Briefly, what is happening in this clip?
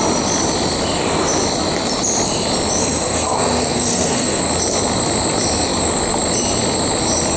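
Rainforest insect chorus.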